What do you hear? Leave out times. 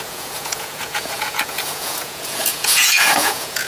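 Phillips screwdriver backing out the screws of a Cisco ISR 800 router's metal cover, with scattered small clicks and taps of metal as the chassis is handled.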